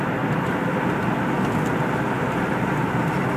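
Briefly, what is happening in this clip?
Steady road and engine noise of a car driving through a road tunnel, heard from inside the cabin.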